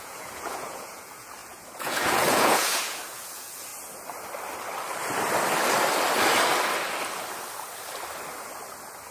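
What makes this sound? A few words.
sea waves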